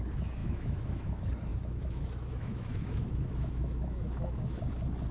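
Steady low drone of the fishing boat's engine running, with wind buffeting the microphone. A short run of faint ticks sounds in the middle.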